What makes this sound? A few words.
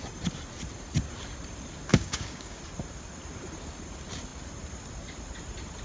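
digging stick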